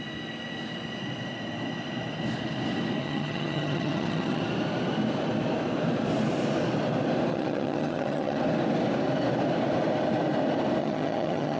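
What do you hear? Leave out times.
A Bombardier Toronto Rocket subway train pulling out of an underground station. It starts with a high steady whine.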